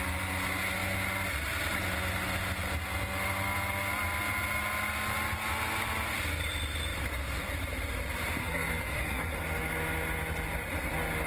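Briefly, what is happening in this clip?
Formula Mazda race car's two-rotor Mazda rotary engine at racing speed, heard on board. Its note climbs through the revs and steps at a series of gear changes.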